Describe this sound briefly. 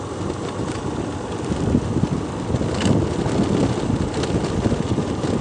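Wind buffeting the microphone of a moving vehicle.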